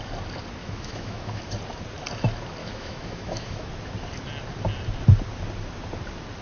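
Kayak paddle strokes dipping and splashing in calm water, with a few dull knocks of the paddle against the kayak, the loudest about five seconds in as paddling stops.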